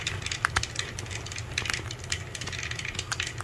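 Pet rat chewing a snack: faint, quick, irregular crunching clicks, several a second.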